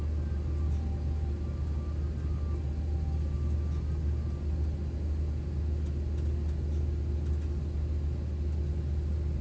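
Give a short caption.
Steady low drone of an Airbus A330's cabin, with a steady hum above it and an even level throughout.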